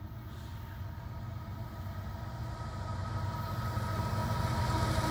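Diesel freight locomotives approaching on the track, their engine rumble growing steadily louder, with a steady high whine over it.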